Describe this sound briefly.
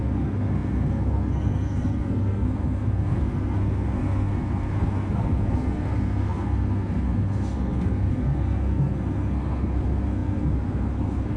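Steady running noise of a diesel passenger train at speed, heard from inside the carriage: a low engine drone over the rumble of wheels on the track.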